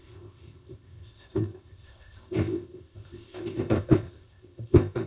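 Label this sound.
knocks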